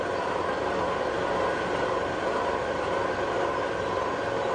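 Large metal-cutting machine tool running steadily: a constant mechanical drone with several held tones and no separate knocks or impacts.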